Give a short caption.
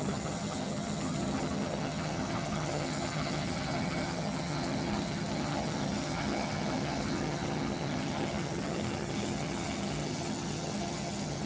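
Embraer T-27 Tucano turboprops taxiing, their engines running loud and steady: a propeller drone with a steady high turbine whine.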